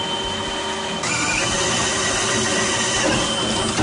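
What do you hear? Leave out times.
Cordless drill boring a hole through a Jeep's body sheet metal, its motor running at a steady high whine.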